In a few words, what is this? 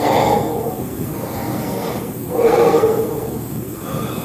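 breathing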